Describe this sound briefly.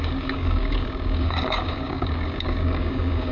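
Mountain bike ridden over a sandy dirt trail: steady wind rumble on the handlebar microphone with tyre and trail noise, and a few sharp knocks and rattles from the bike over bumps.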